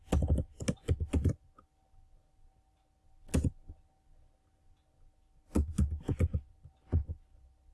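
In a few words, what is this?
keyboard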